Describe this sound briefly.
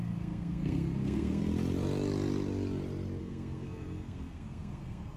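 A small motor vehicle's engine passing close by.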